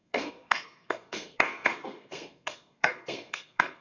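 Hands clapping out a quick rhythmic beat, about four claps a second, as a backing beat for singing.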